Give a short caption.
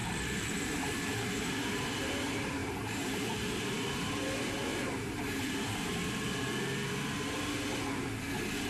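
Detroit Diesel Series 60 12.7-litre engine and its variable-vane turbocharger running while the truck is driven, heard close up in the engine bay: a loud, steady mechanical din with a faint whistle that wanders up and down in pitch.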